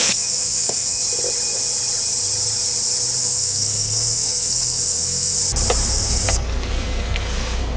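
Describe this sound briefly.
Steady rushing hiss of a waterfall.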